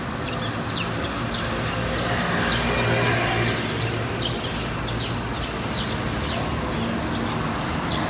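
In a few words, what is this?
bird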